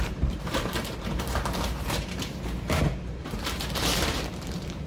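Plastic vacuum-packing around a pet bed being handled, crinkling and rustling, with one sharp snap about three seconds in.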